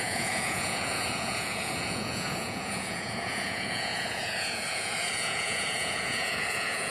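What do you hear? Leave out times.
Small gas-turbine engine and rotor of a jet-powered RC helicopter.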